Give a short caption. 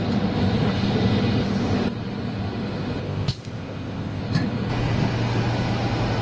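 Steady hum of a jewelry laser spot welder's cooling fan running, with a few isolated sharp clicks.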